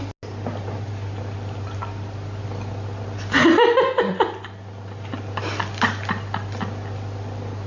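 Brief wavering vocal sounds about three and a half seconds in, with a few fainter ones later, over a steady low hum.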